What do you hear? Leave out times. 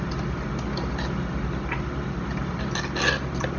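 Plastic spoon scraping and tapping against a cup of ice cream: scattered small clicks and scrapes.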